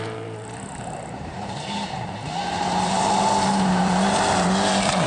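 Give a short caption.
Rally cars at full speed on a gravel stage. The engines rev hard and change gear, with gravel spraying.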